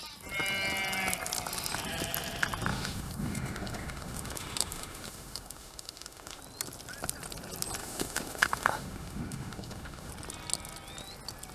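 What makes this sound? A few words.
sheep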